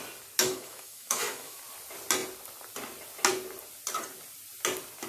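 A metal slotted spoon knocks and scrapes against a metal kadai about eight times at irregular intervals while turning bread pieces frying in hot oil. The oil sizzles softly underneath.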